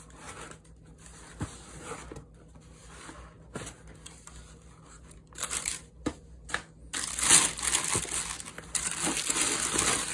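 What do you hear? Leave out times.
Cardboard shipping box being cut open and unpacked: packing tape slit and torn, cardboard flaps handled, and tissue paper crinkling as the shoebox and sneakers are uncovered.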